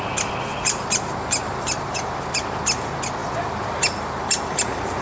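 Woodpecker fledgling giving short, sharp, high begging calls about three times a second, two louder calls near the end: a hungry chick calling for food.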